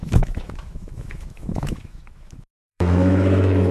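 Camera handling and clothing rustle with a few knocks. After a cut about three seconds in, a Mazda RX-8's rotary engine idles steadily.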